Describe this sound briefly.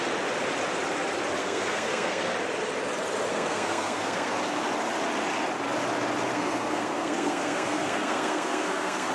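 Several sport modified dirt-track race cars' V8 engines running hard around a dirt oval. The engines blend into one loud, steady sound whose pitch shifts as cars pass close by.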